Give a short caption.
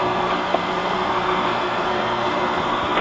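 An engine running steadily, typical of the vehicle towing the helicopter.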